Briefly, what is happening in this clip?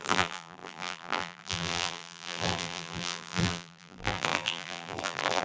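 Plastic packaging and bubble wrap crinkling and being crushed as it is pulled from a cardboard box and stuffed into a plastic bin bag, in a run of irregular rustling bursts. A faint steady low hum sits underneath.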